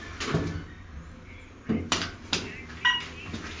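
Otis elevator doors sliding shut and the car getting under way, with several sharp clunks about two seconds in and a short high ringing tone about a second later.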